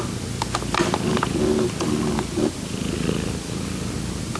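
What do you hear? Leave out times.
Russian White domestic cat purring steadily and faintly.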